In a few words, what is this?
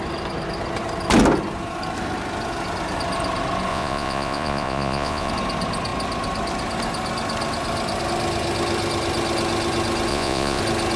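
truck engine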